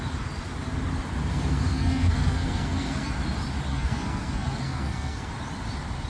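A car passing, a low rumble that swells and fades about halfway through, with faint bird chirps.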